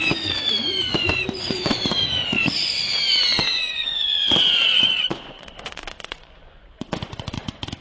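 Fireworks display: a rapid series of whistles, each falling in pitch, mixed with sharp bangs for about five seconds. It then drops quieter, and a dense stream of crackling pops starts about seven seconds in.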